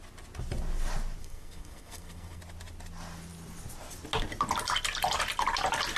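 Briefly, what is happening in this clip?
Palette knife mixing acrylic paint on a palette and dabbing it onto sketchbook paper.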